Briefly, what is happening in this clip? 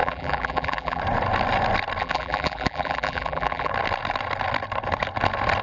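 Wind buffeting a bicycle-mounted camera's microphone, with tyre and road noise, as a road bike rides along.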